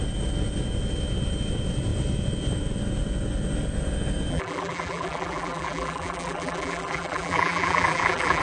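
Steady engine drone of a patrol aircraft heard from inside, a deep rumble with a thin high whine over it. It cuts off suddenly about halfway through and is replaced by a steadier, brighter noise with no deep rumble, which grows louder near the end.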